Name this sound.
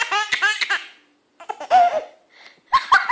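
baby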